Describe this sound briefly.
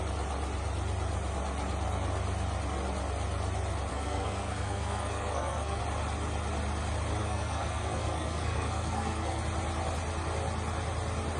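Automotive turbo diesel engine, converted for aircraft use, running steadily and turning the propeller of a homebuilt floatplane through a gear-reduction drive.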